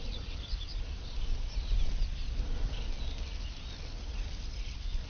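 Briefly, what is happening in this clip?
Small birds chirping and singing, many short high notes, over a steady low rumble of wind on the action camera's microphone.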